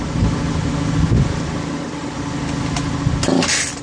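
Echo CS-4500 two-stroke chainsaw being pull-started: the engine turns over unevenly, then the recoil starter rope is yanked twice in quick succession near the end.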